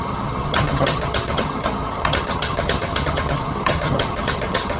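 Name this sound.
computer mouse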